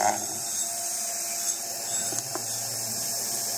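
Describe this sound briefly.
Sieg X2 mini mill spindle turning a fly cutter across a black plastic plate.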